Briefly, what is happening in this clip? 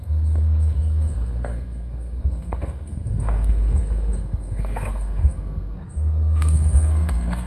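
A long pole striking and rattling among tree branches to knock fruit down, heard as scattered sharp knocks and rustles. A heavy, uneven low rumble on the microphone runs underneath.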